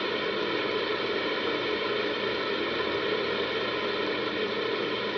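Rain falling, a steady even hiss with no single drops or other events standing out.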